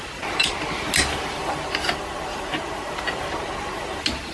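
Light metal clicks and taps of steel screws and a hex key being set into the motor's mounting feet on the aluminium windlass housing. Two sharper clicks come about half a second apart near the start, the second the loudest, followed by a few lighter ticks.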